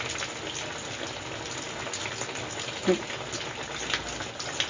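Hot oil sizzling steadily with small crackles, from breaded chicken cutlets deep-frying.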